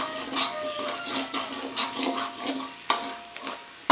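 A metal spatula scrapes and taps around a wok while chopped shallots and garlic fry in oil with a light sizzle, which shows the spice paste being sautéed until fragrant. Near the end the spatula strikes the wok sharply, and the wok rings and then fades.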